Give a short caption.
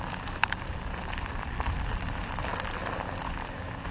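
Steady rain, a hiss with scattered sharp ticks of single drops striking close by.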